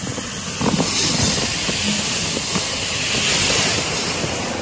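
Small sorghum seeds pouring from a sack into a seed drill's hopper: a steady hissing rush of grain sliding onto the seed heap.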